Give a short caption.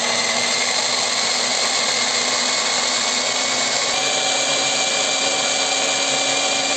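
Push-top electric mini food chopper running steadily as its blade minces garlic, ginger and green chillies.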